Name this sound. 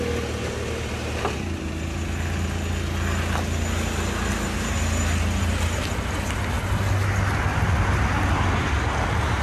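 car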